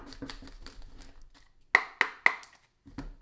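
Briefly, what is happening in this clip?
Tarot cards being shuffled by hand.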